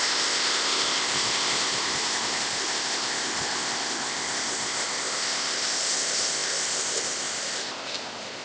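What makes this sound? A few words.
stream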